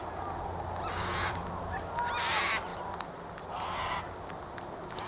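Parrots in a feeding flock giving three short, harsh calls, the loudest in the middle, over faint scattered ticks.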